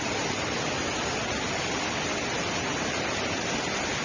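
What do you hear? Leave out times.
Floodwater rushing fast across a flooded road under heavy storm rain: a steady, even rushing hiss that does not let up.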